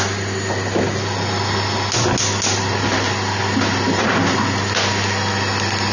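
Kitchen handling sounds: a few sharp clicks and knocks, three of them in quick succession about two seconds in, over a steady low hum.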